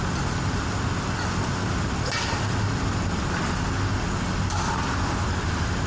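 Two sharp strikes of a badminton racket on the shuttlecock, about two and a half seconds apart, over a steady background hum of the hall.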